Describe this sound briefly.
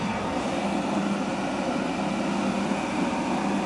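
Electric-motor-driven banana-stem and grass chopper running at a steady speed, a continuous mechanical hum from the motor and V-belt drive. It runs smoothly, with little vibration or shaking.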